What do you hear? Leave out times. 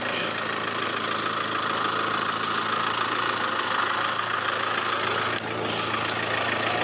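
An engine idling steadily, its low hum shifting slightly a few times, with indistinct voices in the background.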